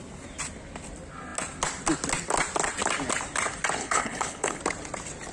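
A small group of people clapping their hands: a quick run of separate claps that starts about one and a half seconds in and stops near the end.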